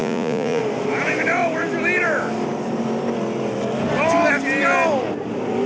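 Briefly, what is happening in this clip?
A pack of winged sprint cars racing on a dirt oval, their V8 engines droning steadily with the pitch rising and falling as they go through the turns. A voice calls out briefly a few times over the engines.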